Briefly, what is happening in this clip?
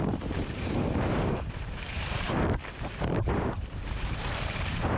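Skis carving turns on firm groomed snow.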